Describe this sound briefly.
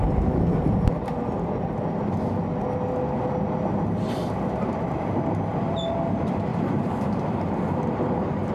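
Electric train pulling away and accelerating: the traction motors' whine climbs steadily in pitch over the running rumble of wheels on rail, with a few sharp clicks.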